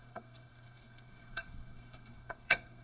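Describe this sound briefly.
Metal disc brake pads and their clips clicking and clinking against the caliper bracket as they are seated by hand: scattered light clicks.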